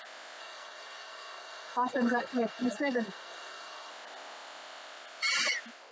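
Hand-held CHI hair dryer running steadily, blowing hot air onto a card to soften the adhesive under an acetate sheet so it can be lifted and repositioned.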